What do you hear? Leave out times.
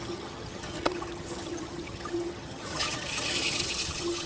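Spinning rod cast from a small boat.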